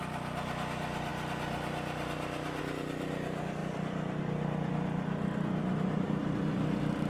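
Small portable gasoline generator engine running steadily at a constant speed. It gets a little louder, with a heavier throb in its low tone, from about halfway through.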